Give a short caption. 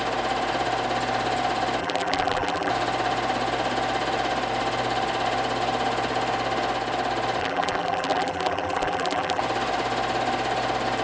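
Film projector running steadily: an unbroken mechanical whirr with a constant hum, the sound of old silent home-movie film being run through the projector.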